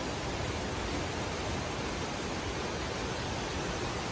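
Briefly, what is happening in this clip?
Fast-flowing floodwater rushing down a street: a steady, unbroken noise with no let-up.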